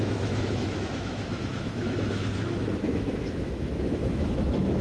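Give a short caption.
HO scale model train running past: a steady low diesel drone with the clickety-clack of a long string of covered hopper cars rolling over the track.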